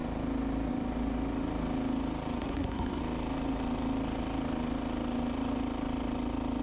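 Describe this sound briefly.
Small gasoline outboard motor on a kayak running steadily.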